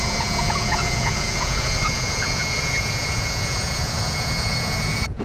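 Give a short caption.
Cordless drill running steadily with a long bit down into a stack of MDF pieces.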